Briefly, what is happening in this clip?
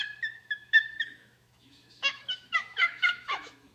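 A baby's high-pitched squealing laughter in short bursts.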